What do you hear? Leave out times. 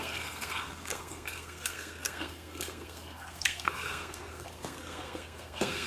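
Wet eating noises.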